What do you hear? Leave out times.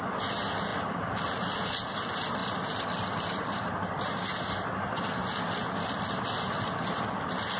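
A steady machine-like drone with a low hum.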